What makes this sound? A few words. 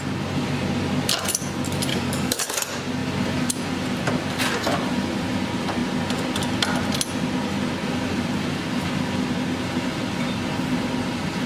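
hammer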